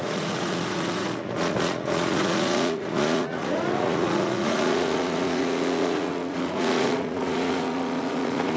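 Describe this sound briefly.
Full-size demolition derby trucks' engines revving hard through open exhaust stacks. The pitch climbs and drops again and again as the drivers floor it and back off while ramming one another.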